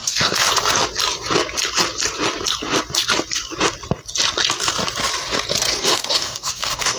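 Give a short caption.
Close-miked crunching and chewing of refrozen soft ice dusted with matcha powder: a dense, irregular crackle of ice breaking between the teeth.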